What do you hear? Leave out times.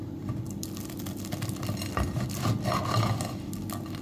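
Crisp, flaky baked puff pastries knocking and clinking against a ceramic plate as they are handled.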